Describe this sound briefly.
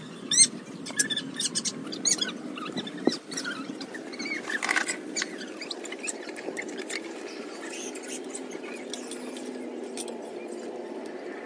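Scissors snipping through washed ficus roots during root pruning.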